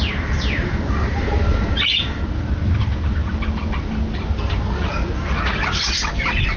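A flock of budgerigars chirping and calling. A few quick falling whistles come near the start, a louder chirp a little over one and a half seconds in, and a flurry of chirps around six seconds.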